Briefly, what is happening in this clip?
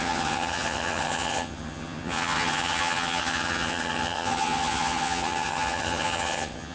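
Carpet-cleaning extraction wand spraying and sucking up rinse water from the carpet: a steady suction hiss with a whistling tone over a low machine hum.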